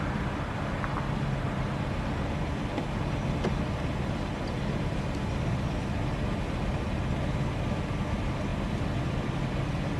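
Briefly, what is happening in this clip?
Steady low rumble of a car heard from inside its cabin.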